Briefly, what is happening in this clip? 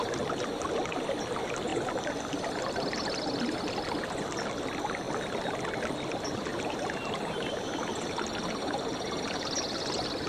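Tropical forest ambience: a dense, steady chorus of insects and birds, with short high chirps repeating throughout.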